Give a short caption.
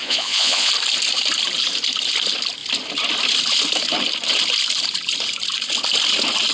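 Shallow water splashing and sloshing in a plastic kiddie pool as a German shepherd puppy stands and paws about in it, with irregular splashes throughout.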